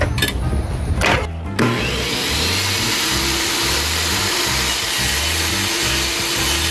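DeWalt miter saw motor running steadily for about five seconds as the blade is brought down to cut a length of pressed-cardboard quarter round at a 44-degree miter. It is preceded by a few clicks and a sharp knock about a second in.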